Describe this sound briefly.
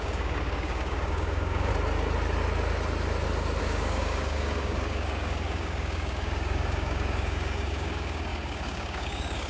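Al Ghazi 65 hp diesel tractor engine running steadily while powering a wheat reaper, with a deep, even note.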